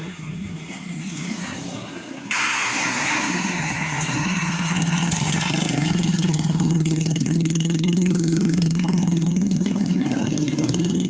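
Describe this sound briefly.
Vehicles passing close at walking pace: a small car's engine first.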